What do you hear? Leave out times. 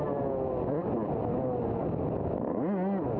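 Motocross bike's engine, heard from the rider's onboard camera, revving up and easing off again and again as the bike accelerates, shifts and slows around a dirt track.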